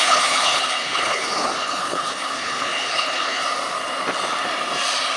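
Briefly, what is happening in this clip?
Case IH Axial Flow 9230 combine harvester running under load, cutting and threshing wheat while unloading grain through its auger, with a Massey Ferguson 6499 tractor and grain trailer running alongside.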